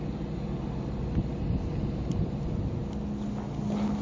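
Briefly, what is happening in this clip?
Steady low mechanical hum of an engine or motor running, holding a constant low tone.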